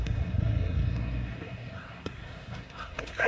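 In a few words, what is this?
cricket bat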